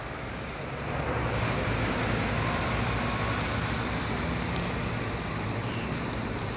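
Steady road traffic noise, including a double-decker bus: a continuous low engine rumble and tyre noise, growing a little louder about a second in.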